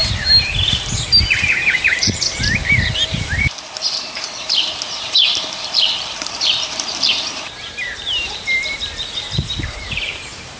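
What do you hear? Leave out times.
Grated potatoes squelching as they are kneaded and pressed down by hand in a metal strainer, with their liquid trickling out. Birds chirp in the background throughout.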